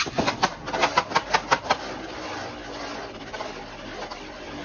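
Two Beyblade Burst spinning tops (Brave Valkyrie and Infinite Achilles) in a plastic stadium: a quick run of sharp plastic clicks and clacks as they skitter and knock in the bowl. Then a steady whir as they spin on the stadium floor.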